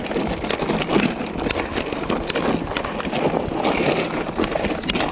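Mountain bike tyres crunching over loose stones on a rough rocky track, with many irregular clicks and rattles and a low wind rumble on the microphone.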